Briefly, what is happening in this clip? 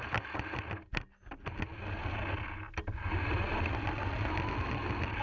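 Radio-controlled car's motor and wheels running, picked up by a camera mounted on the car as it drives across the floor.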